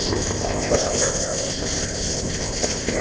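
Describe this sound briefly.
Spinning reel being cranked steadily to retrieve line: a soft mechanical whir with scattered faint clicks, under a steady rush of river and wind noise.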